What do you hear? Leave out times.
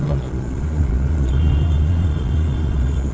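A car driving, heard from inside the cabin through a dashcam: a low rumble of engine and road noise that swells and fades, with a few sharp clicks.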